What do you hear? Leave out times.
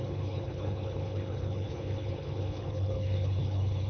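Steady low hum of an aquarium pump.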